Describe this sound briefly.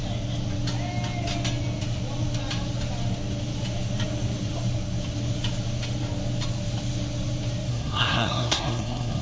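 Meat and vegetables sizzling on a hot teppanyaki steel griddle, with occasional light clicks and scrapes of the chef's metal spatula, over a steady low hum. Short voices call out a few times in the background.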